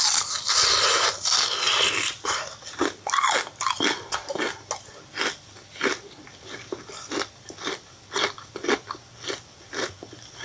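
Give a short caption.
Close-up chewing of small cubes of yellow sponge.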